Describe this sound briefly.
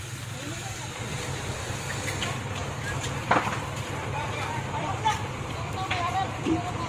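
A large warehouse fire burning: irregular sharp cracks and pops over a steady rushing noise.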